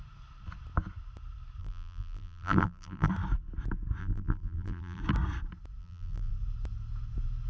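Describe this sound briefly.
Ram pickup truck rolling slowly, heard from inside the cab as a steady low engine and road rumble.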